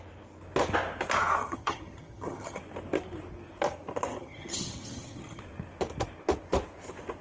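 Irregular sharp clicks and knocks of hard plastic as a four-drawer plastic storage unit is handled, set down on a tile floor and put back on the shelf.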